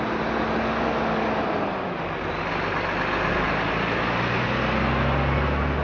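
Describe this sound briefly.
Heavy diesel truck engines running: a loaded Volvo truck pulls away past the camera.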